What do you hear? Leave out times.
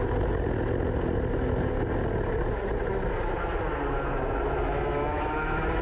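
Racing go-kart engine running hard, heard from on board the kart, over a steady low rumble.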